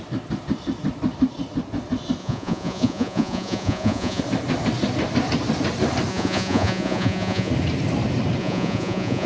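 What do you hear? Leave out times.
LMS Princess Coronation Class 4-6-2 steam locomotive 6223 Duchess of Sutherland, a four-cylinder Pacific, working at speed.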